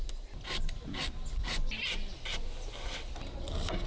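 Small knife shaving strips of peel off a raw carrot: a quick, irregular run of scraping strokes close to the microphone. Near the end, a sharp knock of a knife on a wooden cutting board.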